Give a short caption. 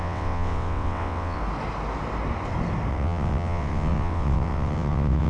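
Wind buffeting the microphone of a bicycle-mounted camera while riding, with steady low road rumble.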